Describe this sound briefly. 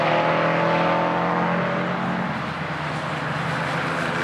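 Several cars lapping a race circuit, their engines running hard: overlapping engine notes keep rising in pitch as the cars accelerate.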